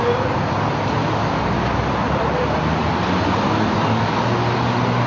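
Steady outdoor street ambience: a low hum and hiss like distant road traffic, with faint voices underneath.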